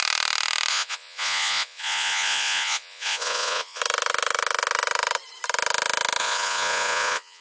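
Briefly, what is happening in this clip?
Rapid hammer taps on the steel wheel-arch lip of a BMW 750i, folding the lip over to widen the wheel arch.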